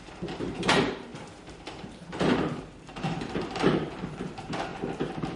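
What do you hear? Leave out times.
Case David Brown 1394 tractor on caster-wheeled stands being pushed by hand across a concrete floor.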